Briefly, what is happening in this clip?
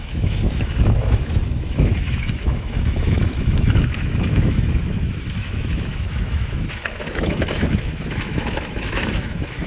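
Wind rumbling on the microphone while a mountain bike rolls along a dirt singletrack, its tyres crunching on the dirt and its parts giving scattered clicks and rattles over the bumps.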